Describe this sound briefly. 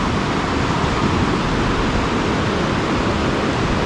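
Steady noise of sea surf washing on the beach.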